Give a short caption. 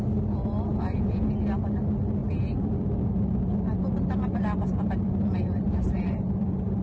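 Steady low drone of a car heard from inside the cabin, with a constant hum throughout.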